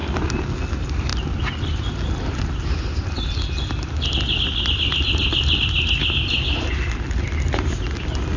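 Fire burning in the top of a charred tree stump, with faint scattered crackles over a low steady rumble. About three and a half seconds in, a rapid high-pitched trill sounds for about three seconds.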